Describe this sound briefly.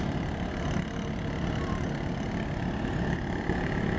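Derby lawn mower engines running together in a steady, unbroken drone.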